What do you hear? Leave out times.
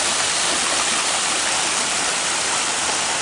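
Garden fountain spraying into a pool.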